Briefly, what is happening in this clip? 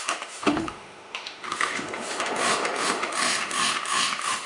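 Rapid scraping and clicking of small hard objects being handled, in bursts.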